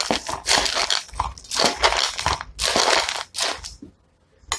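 Dry dog kibble rattling and crunching in a run of rough strokes as it is poured and mixed into a food bowl, pausing briefly near the end.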